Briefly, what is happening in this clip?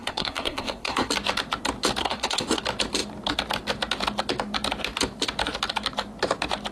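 Fast, continuous typing on an AJAZZ 308i Bluetooth keyboard with round typewriter-style keycaps: a dense run of key clicks broken by a few brief pauses.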